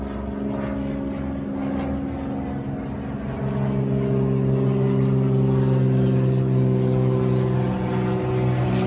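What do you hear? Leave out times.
Engine drone of a small propeller plane: several steady pitched tones that grow louder throughout.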